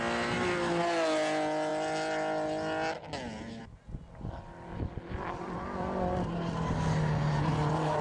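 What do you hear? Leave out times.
A BMW 3 Series race car's engine running hard as the car runs off the road into the grass verge.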